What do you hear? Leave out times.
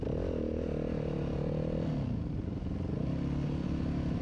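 Yamaha WR250F dirt bike's four-stroke single-cylinder engine running on the trail, the revs rising and falling over and over as the rider works the throttle and gears.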